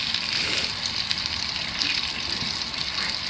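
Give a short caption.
Oliebollen (Dutch dough balls) deep-frying in hot oil: a steady frying hiss with faint scattered crackles.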